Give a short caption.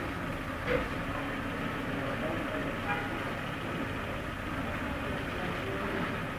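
Steady outdoor background noise: a low rumble and hiss on a phone microphone.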